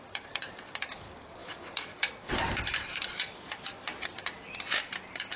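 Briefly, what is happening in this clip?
Light metal clicks and scrapes as the pellet tube of a Diana Model 1 air rifle is slid back into the rusty barrel by hand.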